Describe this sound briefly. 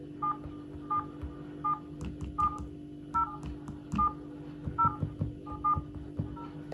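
Mobile phone keypad DTMF tones.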